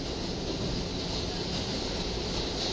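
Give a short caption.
R211A New York City Subway car in motion, heard from inside the car: a steady rumble and rush of running noise with irregular sharp clicks and rattles from the wheels and car body.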